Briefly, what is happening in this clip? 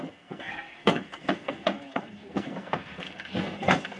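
A hand truck carrying a dog rolls and rattles over a gravel driveway.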